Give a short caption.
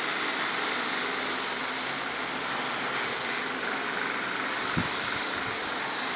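Steady whir of an electric pedestal fan.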